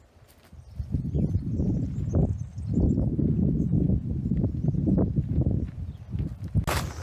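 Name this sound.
footsteps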